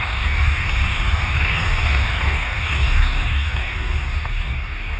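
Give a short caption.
Wind noise from airflow rushing over an onboard camera's microphone on an RC plane in flight: a steady heavy rumble with a hiss over it, and no clear motor tone.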